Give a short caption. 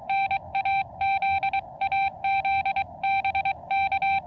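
Morse code (CW) from the Xiegu X6100 transceiver: a single-pitch tone keyed rapidly in dots and dashes.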